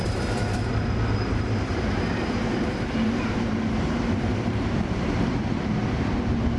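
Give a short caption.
Standing trolleybus with its electrical equipment giving a steady whine over a low hum, above the rumble of street traffic.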